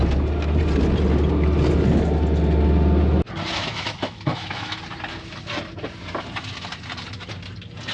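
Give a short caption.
Steady low engine and road rumble inside the cab of a 1983 Toyota Sunrader 4x4 motorhome driving on a sandy track.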